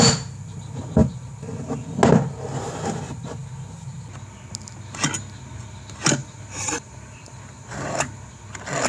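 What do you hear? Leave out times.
Irregular knocks and clicks of a wooden block and a metal combination square being set down and shifted on a wooden workbench, a dozen or so separate taps over a faint steady hum.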